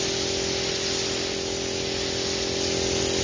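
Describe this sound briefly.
Air spray gun hissing steadily as paint is sprayed onto car body panels. Beneath it runs the steady hum of two small air compressors coupled together to give enough pressure.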